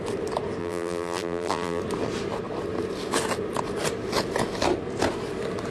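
Cardboard Priority Mail box being torn open by hand, its taped seam ripping and the paper crackling in short rips. The rips come thicker and louder from about three seconds in, the sharpest two a little before the end.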